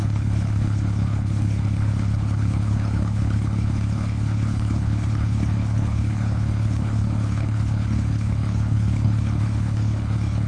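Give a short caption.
Kawasaki W800 Street's air-cooled parallel-twin engine through its stock exhaust, running at a steady, unchanging engine speed while the motorcycle rides along.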